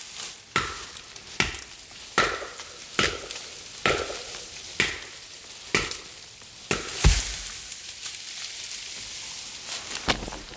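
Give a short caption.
A felled tree going over.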